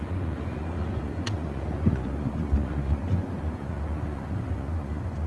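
Double-stack intermodal freight train heard from a distance as it moves away, a steady low rumble of the train running on the rails. A brief sharp click about one and a half seconds in, and a couple of low thumps soon after.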